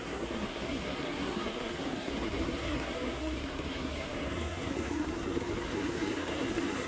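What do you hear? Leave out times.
Steady machine hum over an even rushing noise, unchanging throughout.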